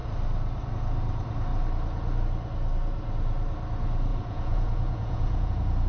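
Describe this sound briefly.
Semi-truck tractor's diesel engine running at low speed, a steady low rumble heard inside the cab.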